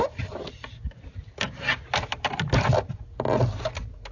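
Irregular scraping and rustling with a few sharp clicks as wires and a fish line are worked by hand through a rubber firewall grommet.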